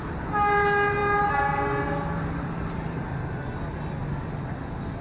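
Diesel locomotive's air horn sounding one long blast of about two seconds as the train approaches through the station, a second, lower tone joining partway through. A low engine rumble continues under it and after it.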